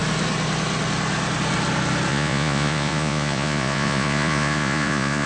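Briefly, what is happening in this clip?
Honda single-cylinder gasoline engine driving a Comet pump on a soft wash skid, running steadily at idle.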